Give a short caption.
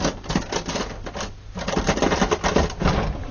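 Small plastic LEGO pieces clicking and rattling as they are pressed into place on a build, in three clusters of quick clicks with short pauses between.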